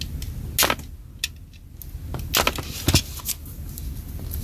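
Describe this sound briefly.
Hands handling a shrink-wrapped deck of cards and a box cutter: a few sharp plastic clicks and crinkles, scattered.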